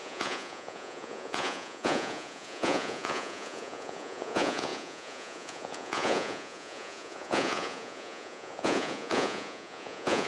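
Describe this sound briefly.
Sunburst 25-shot, 30 mm firework battery (cake) firing shot after shot.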